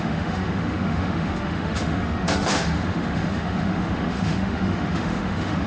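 A plastic cooking bag being handled and pulled open by hand, with a short sharp crackle about two and a half seconds in, over the steady low hum of a kitchen extraction fan.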